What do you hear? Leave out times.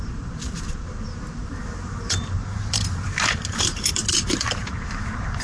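Metal spoon clinking and scraping against a small metal camp pot.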